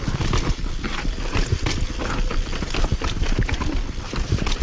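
Transition TR500 downhill mountain bike rattling at speed over a rough dirt trail: a stream of irregular knocks and clatter from the tyres and frame hitting roots and rocks, over a constant low rumble of wind on the camera microphone.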